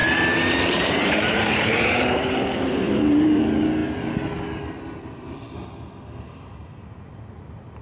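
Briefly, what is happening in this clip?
HobbyZone Carbon Cub S+ RC plane's electric motor and propeller whining up in pitch as the throttle is opened for takeoff.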